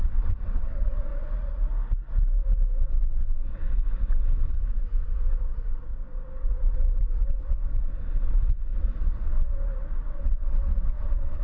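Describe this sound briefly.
Wind buffeting the microphone as a skier runs down a groomed slope, a heavy steady rumble.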